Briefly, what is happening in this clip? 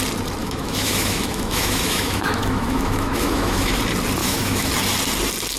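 Clear disposable plastic gloves crinkling and rustling as gloved hands squeeze and handle a piece of chocolate.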